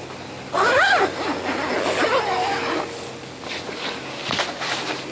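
Zipper on the canvas side gusset of an Oztent Jet Tent Bunker being run, a quick zip that rises and falls in pitch about half a second in, with fainter zipping after it, then two sharp clicks near the end.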